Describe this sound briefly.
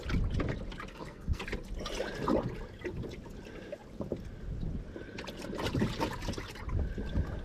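Water trickling and sloshing in a bass boat's open livewell, with scattered knocks from handling on the deck.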